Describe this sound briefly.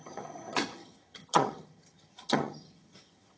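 Several sharp metal knocks and clunks as a motorcycle crankshaft half is handled and seated in a lathe's collet chuck.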